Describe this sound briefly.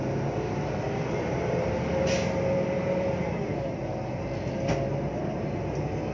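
Daewoo BH115H city bus under way: the diesel engine runs with the whine of its Voith automatic gearbox, the pitch slowly rising and falling as the bus speeds up and slows.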